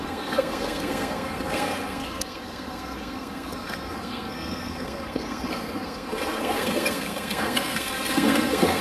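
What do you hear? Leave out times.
Water splashing and trickling, with a steady hum underneath.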